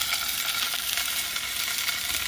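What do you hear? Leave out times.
A5 wagyu steak sizzling as it fries in hot oil in a pan.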